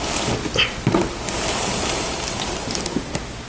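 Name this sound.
electric motor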